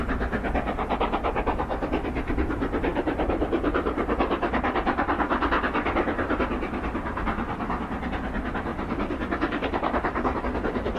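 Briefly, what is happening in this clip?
Steam locomotive hauling a passenger train, working steadily with a rapid, even beat, together with the running noise of the train on the rails.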